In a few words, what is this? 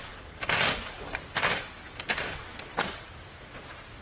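raking leaves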